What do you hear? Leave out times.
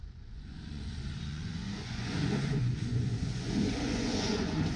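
Nissan Patrol's engine revving up and down under load as the 4x4 pushes through deep snow. The tyres churn snow at the same time.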